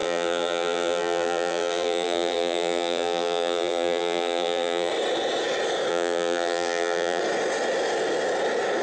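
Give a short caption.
Gas blowtorch flame burning with a steady rushing noise while silver-soldering small brass parts.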